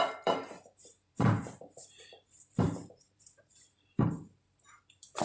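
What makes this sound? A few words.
rolling pin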